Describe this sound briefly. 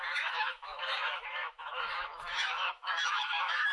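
Several geese honking, many calls overlapping almost without pause.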